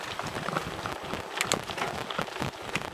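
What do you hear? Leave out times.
Mountain bike rolling fast down a dirt singletrack through grass and dry leaves: a dense, irregular crackle and ticking of tyres on leaves and twigs and the bike jolting.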